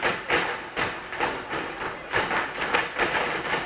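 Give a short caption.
Zapateado footwork.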